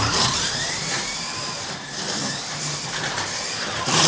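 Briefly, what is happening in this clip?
Electric motor of a 1/32 slot-car race truck (Mabuchi FK130) whining as the car laps the track, its pitch rising and falling as it speeds up and slows, over the rattle and rubbing of the car and its guide in the slot.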